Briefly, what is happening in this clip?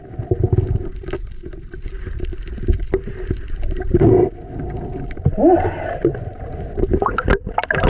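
Underwater sound picked up by an action camera's housing: a muffled, murky water rush broken by many sharp knocks and clicks, beginning with a splash as the camera goes under.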